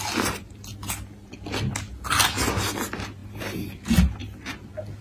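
A person biting into and chewing pieces of green melon: several separate short bites and chews.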